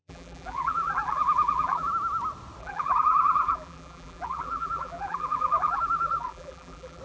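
Common loons giving tremolo calls: fast, wavering, laughing calls in three bouts, overlapping one another, with lower calls gliding up and down beneath them.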